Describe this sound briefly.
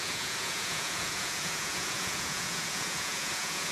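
A waterfall's steady rush of water falling down a rock face into a pool.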